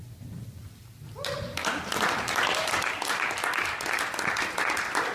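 Spectators clapping and applauding, starting suddenly about one and a half seconds in and carrying on steadily.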